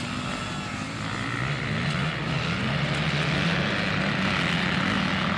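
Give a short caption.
Motocross dirt bike engine running hard, its pitch rising and falling again and again as the rider works the throttle.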